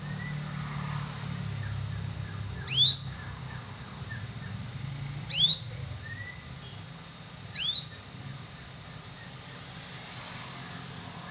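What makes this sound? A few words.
canary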